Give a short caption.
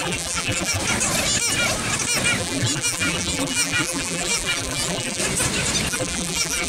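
Black skimmers calling across a nesting colony.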